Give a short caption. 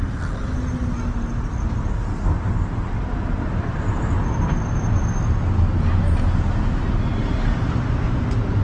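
Street traffic.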